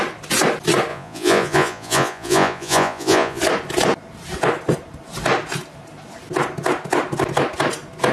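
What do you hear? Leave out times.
Knife chopping food on a cutting board.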